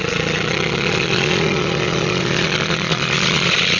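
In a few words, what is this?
golf cart engine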